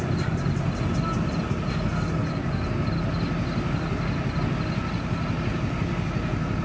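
2004 Duramax LLY diesel pickup engine, straight-piped, running at low speed with a steady low drone, heard from inside the cab. A quick, faint high ticking runs alongside it and stops about five and a half seconds in.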